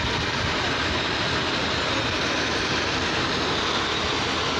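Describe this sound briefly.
Steady rumble of street traffic, a heavy truck among it, with no distinct engine note.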